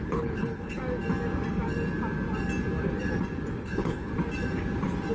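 A slow-moving passenger train of a caboose and coaches rolling past, its wheels giving irregular clicks and clunks over the rail joints over a steady rumble, with a thin, steady, high wheel squeal.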